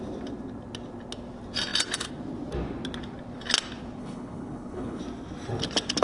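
Light clicks and knocks of a wooden block with a brass butt hinge being handled and set on a wooden workbench: a short cluster about two seconds in, a single sharp click near four seconds, and a quick run of clicks near the end.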